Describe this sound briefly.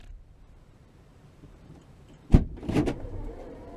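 Knocks and clunks inside a car cabin.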